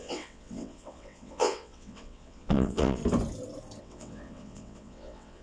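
Hot water from an electric kettle splashing onto a metal cooker-hood grease filter in a stainless steel sink. The pour stops just after the start, followed by knocks and clatter of metal on the steel sink and drainer, the loudest about two and a half seconds in.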